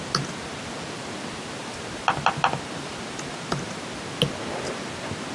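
Sparse, sharp computer mouse clicks, with a quick run of three about two seconds in, against near silence.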